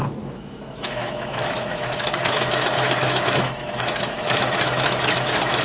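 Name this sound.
sewing machine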